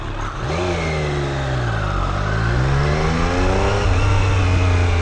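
Triumph Street Triple R's three-cylinder engine pulling away and accelerating, its pitch rising and falling as it changes gear, with wind noise on the helmet camera.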